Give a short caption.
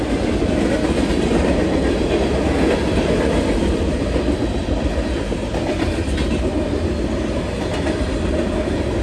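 Mixed freight train cars (tank cars, flatcars and boxcars) rolling steadily past at close range, their steel wheels running on the rails.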